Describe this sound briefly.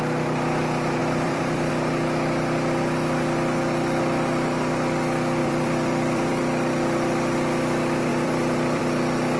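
Wood-Mizer LT15 portable band sawmill sawing through a dry eastern red cedar log, its engine running at a steady pitch under load.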